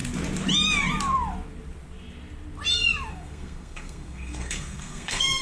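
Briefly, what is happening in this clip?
Kittens about 20 days old meowing over and over.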